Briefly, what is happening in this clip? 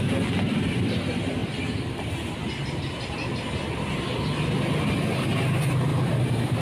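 Steady motor-vehicle engine and traffic rumble, rising and falling a little in level.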